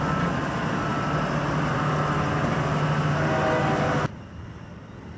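Loud, steady machine noise with a constant low hum, cutting off suddenly about four seconds in and leaving a quieter steady background drone.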